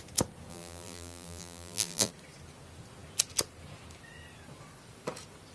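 Disposable flint lighter being flicked: three strikes, each a pair of sharp clicks about a fifth of a second apart, then a single softer click near the end.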